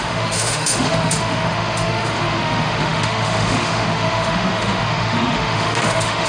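A steady low hum throughout, under light handling of fabric and a measuring tape on a cutting table, with bangles clinking sharply a few times.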